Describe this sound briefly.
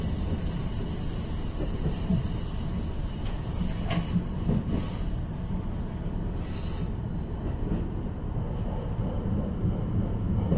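Recorded cabin sound of a KiHa E120 diesel railcar running: a steady rumble of engine and wheels on rail.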